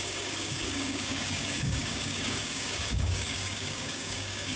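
Kitchen tap running steadily into a sink, with two dull thumps about two and three seconds in, the second the louder.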